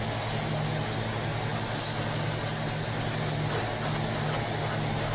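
A steady low hum fills the room, with a few soft thumps near the end as the cats pounce on the mattress.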